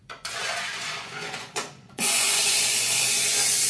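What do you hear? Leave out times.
Air-powered cavity protection spray gun hissing as it sprays through a long wand into a car's steel headlight pod.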